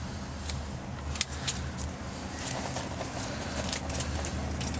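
A steady low mechanical hum throughout, with soft rustling and a few sharp clicks from hands working plumber's putty around fountain cables and a foam stopper.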